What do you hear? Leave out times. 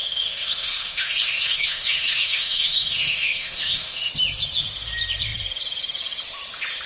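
Forest ambience of insect and bird chirps.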